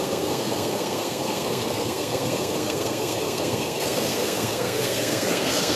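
Water pouring steadily over a small concrete weir into a fast-flowing irrigation ditch.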